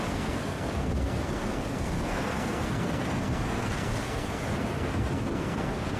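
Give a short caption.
Rough surf breaking and washing over a rocky shoreline, a continuous rush that swells briefly a couple of times as waves crash, with wind buffeting the microphone.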